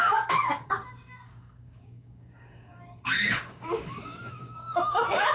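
Girls laughing loudly in bursts, with a quiet gap in the middle and a short harsh burst like a cough about two-thirds of the way through, then more laughter at the end.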